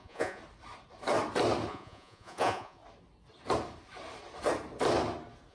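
A person repeatedly jumping on a stationary skateboard and landing back on it on a wooden floor, the deck and wheels knocking down on the boards with each landing. There are about six or seven sharp knocks, roughly one a second, some coming as a quick double knock.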